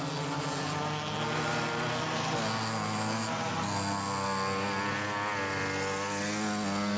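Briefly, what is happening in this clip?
Several vintage two-stroke kart engines racing at once, their pitch rising and falling over and over as the karts accelerate and back off for corners.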